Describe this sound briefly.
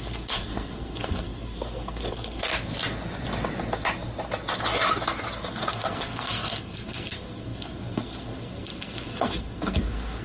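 Foil trading-card pack and box packaging of a 2019 Bowman Sterling baseball box being handled and torn open by hand: irregular crinkling and rustling with scattered sharp clicks and snaps.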